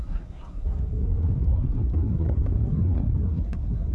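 Wind buffeting the microphone: a loud, low rumble that swells about a second in and then holds. Faint voices can be heard at the start, and there is a single sharp click near the end.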